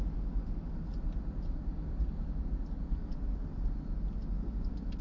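Car cabin road noise while driving: a steady low rumble of engine and tyres, with faint small ticks now and then.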